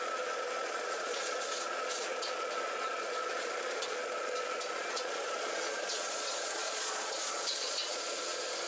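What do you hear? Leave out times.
Steady roar of a commercial wok range and its extraction, with food sizzling in the wok and a metal ladle scraping and clicking against it.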